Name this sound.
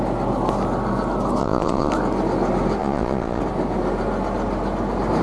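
tractor engine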